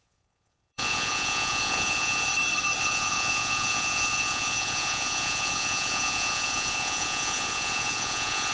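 Bench brake lathe turning a brake disc while its cutting bit skims the braking surface, starting suddenly about half a second in. It makes a steady loud hiss of cutting with several high ringing tones held over it.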